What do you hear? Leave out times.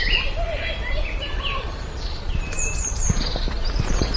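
Several small songbirds singing at once, with quick overlapping chirps and trills, over a low rumble.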